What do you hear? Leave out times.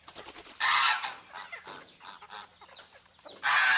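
Farmyard chickens: hens clucking and a rooster crowing several times, with separate loud calls spread through.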